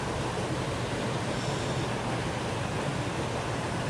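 Steady rush of turbulent water churning out of a hydroelectric dam's running generators, with a low, even rumble beneath it.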